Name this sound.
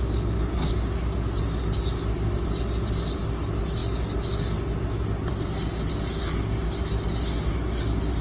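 knife sharpening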